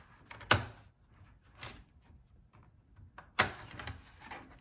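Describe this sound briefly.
Plastic retaining clips of a laptop's bottom case snapping loose one after another as a pry tool works along the seam: about ten sharp snaps at irregular intervals.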